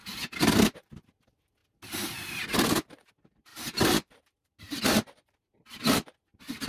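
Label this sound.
glue brush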